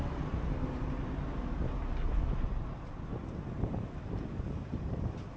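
Wind buffeting the microphone of a handheld camera on a city street, with road traffic going by behind. The buffeting swells to its loudest about two and a half seconds in, then eases.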